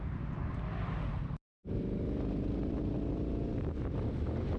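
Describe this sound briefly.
Indian Scout Sixty's V-twin engine running on the road with wind rushing over the microphone; the engine note climbs and falls with throttle and gear changes.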